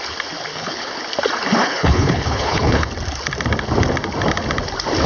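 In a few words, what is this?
kayak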